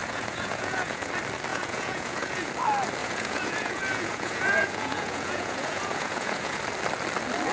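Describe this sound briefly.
Scattered distant shouts and calls from lacrosse players and the sideline over a steady outdoor hiss.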